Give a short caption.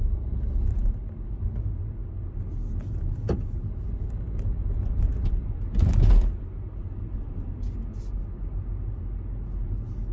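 Road and drivetrain noise heard inside a Kia Seltos cabin while it drives and gathers speed: a steady low rumble, broken by a few short whooshing bursts.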